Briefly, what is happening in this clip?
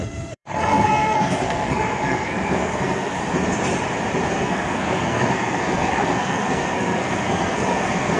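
Express train hauled by a WAP-7 electric locomotive passing at speed: coach wheels clattering over the rails over a heavy rumble.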